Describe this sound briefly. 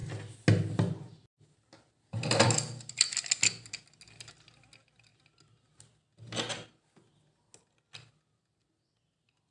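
Hard plastic action-camera mount parts being handled and fitted onto a helmet chin mount: scattered clicks, knocks and rattles.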